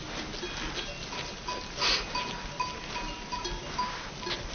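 Bells on a grazing flock of sheep tinkling faintly and irregularly, with a short hissing noise a little over one and a half seconds in.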